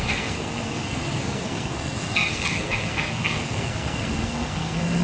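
Woodland background with a bird calling in quick runs of short, high chirps, one run at the start and another about two and a half seconds in, over a low rumble; a low steady hum swells near the end.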